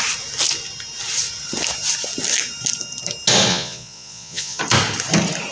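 Footsteps on a concrete floor with scattered knocks and clatter, a few sharp ones, the loudest a little before the middle.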